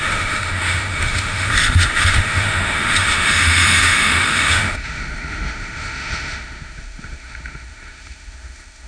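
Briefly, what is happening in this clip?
Hiss and scrape of a rider sliding fast down chopped-up snow, with wind buffeting the action camera's microphone.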